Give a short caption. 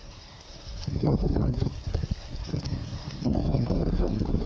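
Wind buffeting the microphone.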